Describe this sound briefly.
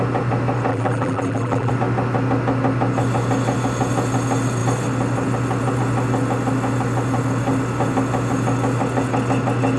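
Metalworking machine tool running steadily with a low hum and a fast, even pulsing.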